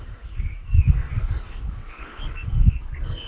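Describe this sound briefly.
Small birds chirping and calling repeatedly.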